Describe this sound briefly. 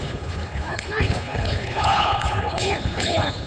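Game sounds of indoor basketball on a hardwood court: the ball bouncing in scattered knocks, short sneaker squeaks, and players' voices calling out, all echoing in a large gym.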